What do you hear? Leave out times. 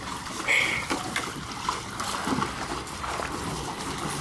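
Water splashing and sloshing in plastic kiddie pools as a crowd of dogs wade in them with their heads down in the water.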